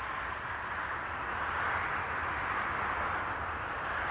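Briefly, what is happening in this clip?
Voyager 2's data from Uranus converted to sound: a continuous rushing, whooshing drone over a low rumble.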